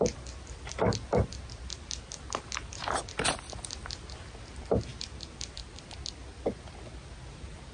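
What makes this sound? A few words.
drill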